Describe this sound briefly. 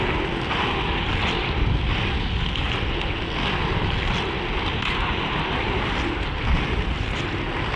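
FR325 inline skate wheels rolling over asphalt.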